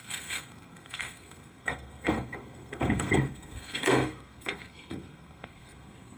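A wooden door being opened by hand, a run of knocks and rattles with the loudest knock about three and a half seconds in.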